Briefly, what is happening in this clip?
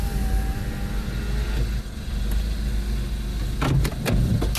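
A car engine idling with a low rumble.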